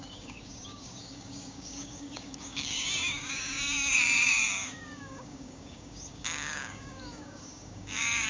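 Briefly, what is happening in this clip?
A domestic cat meowing over and over: a dozen or so separate meows, some short and rising.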